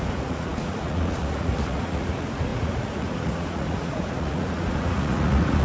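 Fast-flowing muddy river rushing around rocks and a stuck Jeep: a steady rush of water. A vehicle engine runs low underneath, and the sound grows a little louder near the end.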